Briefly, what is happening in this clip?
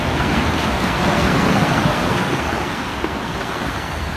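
Wind buffeting the microphone over lapping waves.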